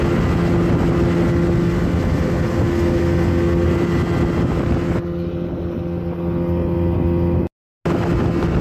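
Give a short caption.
Small battery-powered motor of a toy plastic speedboat running, a steady buzzing whir as it drives the boat's propeller.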